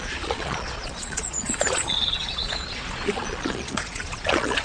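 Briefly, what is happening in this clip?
Paddle strokes from a drop-stitch inflatable kayak.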